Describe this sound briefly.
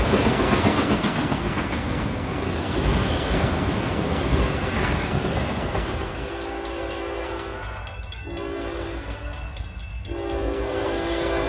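Freight train of autorack cars rolling past close by: a steady rumble and rattle with the wheels clicking over the rail joints.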